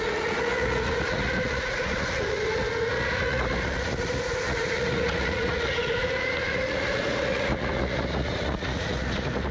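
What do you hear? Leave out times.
Electric go-kart's motor whining.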